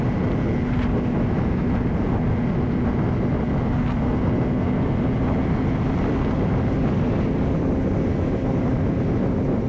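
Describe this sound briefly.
Motorcycle engine running at a steady cruising speed, its even drone mixed with heavy wind noise on the microphone.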